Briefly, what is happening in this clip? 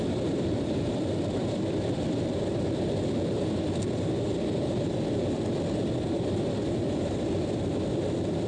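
Steady cabin noise inside an Embraer 190 jet airliner in flight: the wing-mounted GE CF34-10E turbofans and the airflow make an even low rumble with no change in level.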